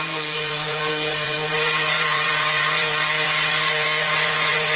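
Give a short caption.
Bosch GEX 18V-125 cordless random orbital sander running steadily, its spinning pad sanding a wooden board, giving a constant whine over the rasp of the abrasive.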